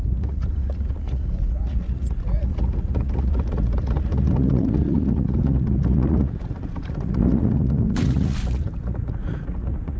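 Wind buffeting an action-camera microphone on open water, a heavy unsteady rumble, with a brief hiss of rushing water or grass against the hull near the end.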